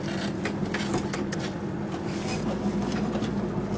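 Goggomobil's air-cooled two-stroke twin-cylinder engine running steadily while driving, heard from inside the small car's cabin, with scattered clicks and rattles. A deeper rumble comes in about halfway through.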